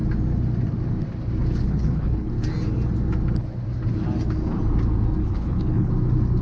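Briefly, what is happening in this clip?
A fishing boat's engine running steadily with a low, even hum, with a few faint knocks from crab gear being handled on deck.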